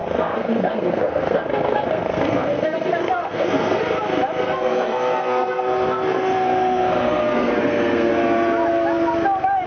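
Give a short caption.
Kawasaki OH-1 twin-turboshaft helicopter flying low display passes: a steady turbine-and-rotor whine made of several stacked tones.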